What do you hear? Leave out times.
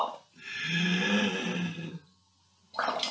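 Bubbling and gurgling from air blown through a drinking straw into water in a stainless steel saucepan. It comes in blows.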